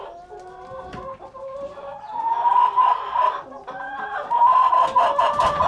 Hintermeilingen, Waldbrunn (Westerwald), Deutschland - hen house
hen house sounds, they will be broilers soon...
(Sony PCM D50)